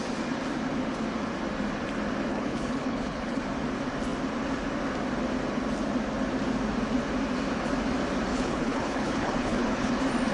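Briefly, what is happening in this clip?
Steady, loud rumble and hum of an underground metro station, with a train standing at the platform.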